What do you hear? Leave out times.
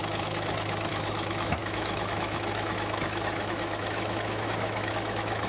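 An engine idling steadily at an even, unchanging speed.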